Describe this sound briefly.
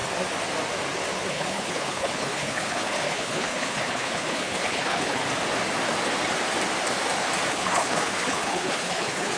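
O-gauge model trains running on three-rail track: a steady rushing rumble of metal wheels and electric motors that holds level throughout.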